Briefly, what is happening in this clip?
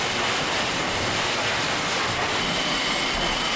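Large cross tandem compound steam mill engine running: a steady, even wash of steam hiss and machinery noise.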